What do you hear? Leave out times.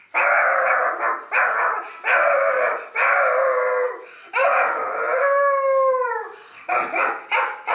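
A boy mimicking a dog with his voice: a run of barks, a long falling howl, a quick string of short yips.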